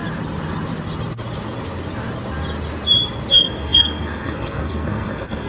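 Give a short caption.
Small songbird chirping: short high chirps in little groups of two or three.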